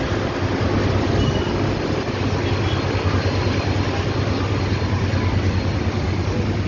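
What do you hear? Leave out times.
Passenger ferry's engines running, a steady low hum carried through the deck.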